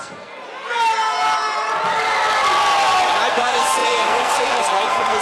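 A ring announcer calling out over the arena PA in a long, drawn-out shout, holding his voice from about half a second in to the end. A crowd cheers and yells underneath.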